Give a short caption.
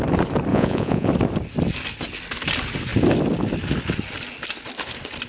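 Mountain bike riding over sandstone slickrock: knobby tyres rolling and the bike knocking and rattling over ledges and bumps in an uneven rhythm.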